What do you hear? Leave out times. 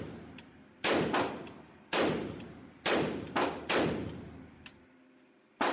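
Semi-automatic gunfire in an indoor range, each shot echoing.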